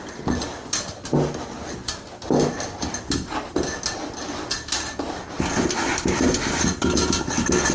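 Moistened rice flour being rubbed by hand through a metal sieve set on a stainless steel bowl, for a second sifting after more water was added: a few knocks against the metal early on, the loudest about two and a half seconds in, then quicker, denser scraping strokes of the hands over the mesh from about halfway through.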